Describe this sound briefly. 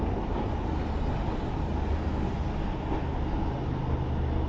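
BR Class 33 diesel locomotive running with its train of coaches.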